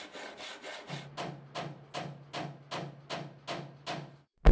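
Handsaw cutting through a wooden plank in steady back-and-forth strokes, about two and a half a second. Near the end comes a single heavy thud.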